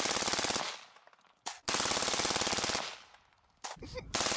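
Suppressed LaRue Tactical SUURG 5.56mm rifle firing on full auto: three bursts of rapid shots, each about a second long, with short pauses between.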